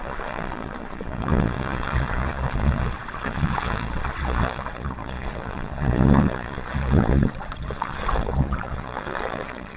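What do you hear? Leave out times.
Wind buffeting the microphone over water sloshing against a kayak's hull, a steady rough rumble with irregular louder surges.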